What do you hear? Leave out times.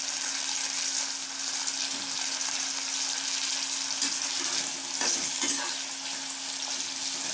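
Sliced onions, green chillies and cashews sizzling in hot oil in a pan while a steel slotted spatula stirs them.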